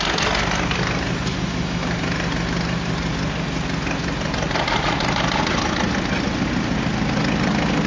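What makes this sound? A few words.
locomotive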